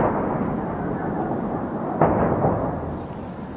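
Two explosions of shelling: a sudden loud blast right at the start and a second one about two seconds in, each trailing off in a long low rumble.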